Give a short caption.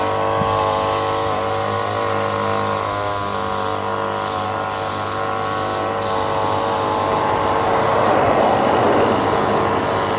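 Outdoor ambience dominated by a distant engine drone.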